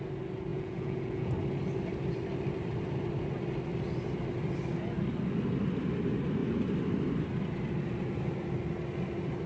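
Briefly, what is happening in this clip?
Steady engine and tyre noise inside the cabin of a car at road speed.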